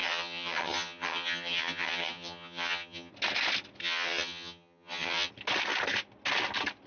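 Aluminium foil being crinkled and folded by hand as it is rolled around a joint of meat: an irregular run of crackling rustles.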